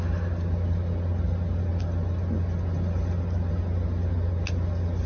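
Steady low background hum, with a few faint ticks and one sharper click about four and a half seconds in.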